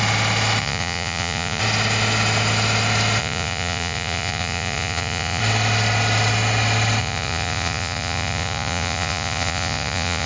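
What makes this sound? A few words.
motor grader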